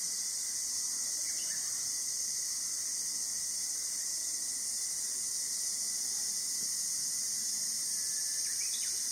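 A steady, high-pitched chorus of insects, an unbroken shrill hiss that keeps the same level throughout. A faint short chirp cuts in about one and a half seconds in and again near the end.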